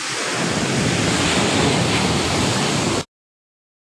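Steady rushing of ocean surf, with wind on the microphone, growing over the first second, then cut off abruptly about three seconds in.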